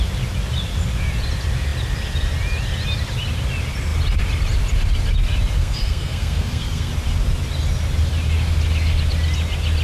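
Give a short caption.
Outdoor ambience: many small birds chirping over a steady low rumble.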